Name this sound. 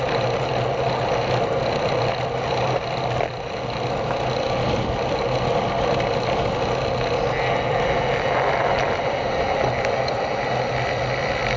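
wind noise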